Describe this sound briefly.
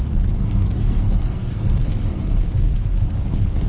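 Steady low rumble of a car driving on a wet road, heard from inside the cabin.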